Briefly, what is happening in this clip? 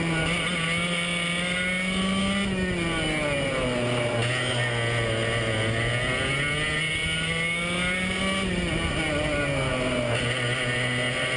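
Swedetech HPV2 kart engine at racing speed, heard from on board, its pitch climbing on the straights and dropping off into the corners, over and over.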